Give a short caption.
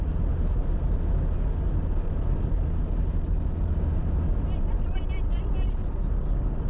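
Steady low rumble of a car's engine and tyres on the road, heard from inside the cabin while driving at cruising speed.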